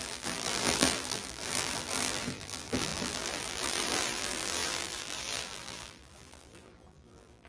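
Plastic packaging crinkling and rustling as the carrying case is handled and unwrapped, with a few small knocks; it dies down about five and a half seconds in.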